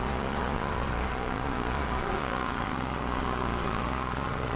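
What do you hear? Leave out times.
Dirt bike engine under hard throttle climbing a steep dirt hill, played back in slow motion so the engine note is drawn out into a steady, low drone.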